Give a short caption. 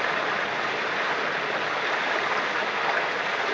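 Spring water running steadily from the rock at a holy well, a continuous rush of flowing water.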